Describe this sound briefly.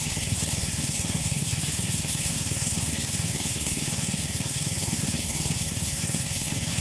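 Motor-driven water pump running steadily, with a continuous hiss of pumped water.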